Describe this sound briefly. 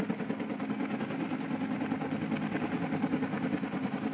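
An engine running steadily with a fast, even pulsing beat over a constant hum.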